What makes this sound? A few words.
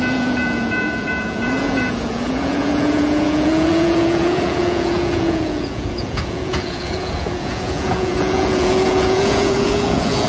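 freight train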